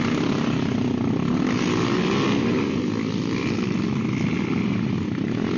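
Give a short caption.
Several small underbone motorcycles racing close by on a dirt track, their engines revving up and down and overlapping in one loud, continuous blend.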